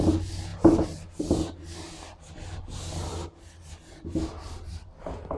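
Chalkboard eraser wiping chalk off a blackboard in a series of brisk back-and-forth rubbing strokes, about two a second.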